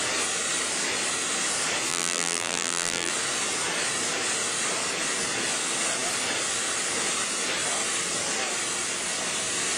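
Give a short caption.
Kase Equipment nine-colour dry offset cup and pail printer running: a loud, steady mechanical din with a strong hiss.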